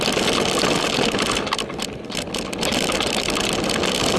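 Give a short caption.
Downhill mountain bike running fast over a rocky dirt trail, heard from a camera riding along. Wind and tyres on gravel make a rushing noise that swells and eases with speed, broken by frequent clattering knocks of the bike over rocks.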